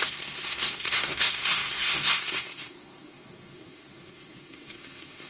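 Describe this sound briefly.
Cooked rice sizzling and crackling in a hot, oiled cast-iron skillet as it is pressed and spread with a wooden spatula.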